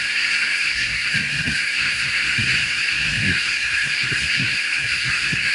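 A chorus of many cicadas calling at once: a loud, steady, unbroken buzzing hiss.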